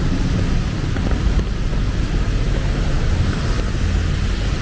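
Road traffic passing on a wet city street in the rain: a steady low rumble of engines under an even hiss of rain and wet tyres.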